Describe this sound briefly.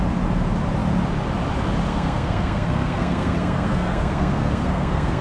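Steady road-traffic noise from passing cars and buses, with indistinct voices of people around.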